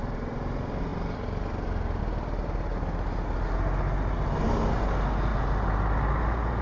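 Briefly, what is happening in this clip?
Heavy lorry's diesel engine running at close range, mixed with a BMW G310 GS's single-cylinder engine at low speed.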